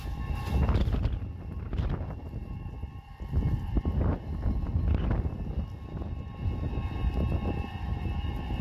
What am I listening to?
Soundscapes > Nature
A gale force wind is blowing through an empty warehouse in New Jersey at night, making an eerie high-pitched soundscape. I recorded on my Samsung phone so you will hear wind noise in the recording from the mic on the phone. Maybe you can cut around it, I will try eventually to do that.